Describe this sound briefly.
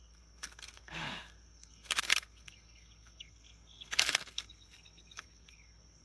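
Pond-side ambience: a steady high insect drone with many quick bird chirps over it. Late on, a short falling swish and two sharp clicks, the loudest sounds, come as the bass is handled and hung on a hand-held fish scale.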